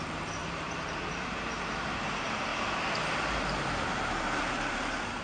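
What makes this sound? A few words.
traffic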